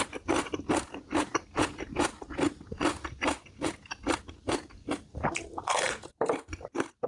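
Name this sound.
chewing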